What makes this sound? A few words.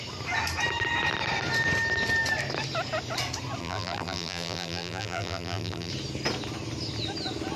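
rooster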